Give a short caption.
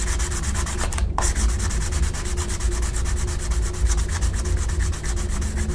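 Edge of a clear plastic panel rubbed in quick, even strokes along a fine-grit sanding stick.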